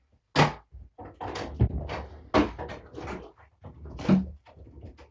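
Irregular knocks and clattering of a pet carrier and other stored things being handled and moved, about a dozen hits over six seconds, loudest about half a second in and again near the end.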